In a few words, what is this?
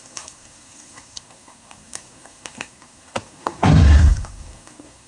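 thump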